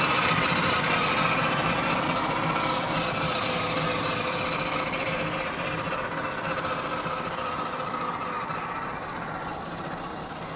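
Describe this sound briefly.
Gmade GS02F Buffalo RC scale truck driving: its electric motor and gearbox whine steadily, the pitch shifting a little with throttle, over the rustle of its tyres on dirt.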